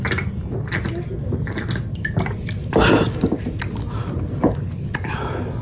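A person gulping carbonated soda from a can, with wet mouth and swallowing clicks and one louder sudden sound about three seconds in. A breathy exhale follows near the end.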